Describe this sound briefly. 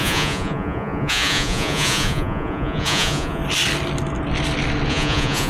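Steady drone of a running combine. Over it come a series of short rustling hisses.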